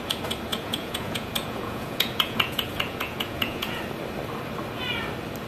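Bengal kittens' claws clicking on a laminate floor as they trot about: two quick runs of light ticks, about five a second, then one short high kitten mew near the end.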